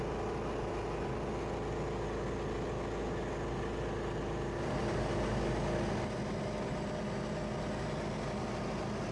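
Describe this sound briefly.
The Briggs & Stratton Vanguard 23 hp V-twin engine of an MC30 Luciole ultralight, converted for aircraft use, running steadily and driving the propeller.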